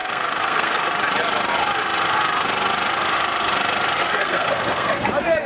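Many voices of a marching crowd at once: a steady, dense babble, with one voice standing out near the end.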